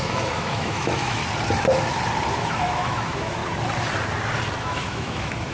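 Marinated chicken sizzling as it is tipped into hot ghee in a non-stick pan and stirred with a wooden spoon. A few sharp knocks of the bowl and spoon against the pan, the loudest about one and a half seconds in.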